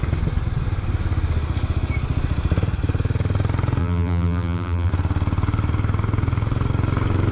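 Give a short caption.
Kawasaki Estrella 250's air-cooled four-stroke single-cylinder engine running under way.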